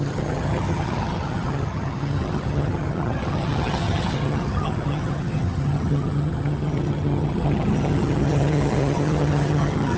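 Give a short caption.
An electric tram passing close by.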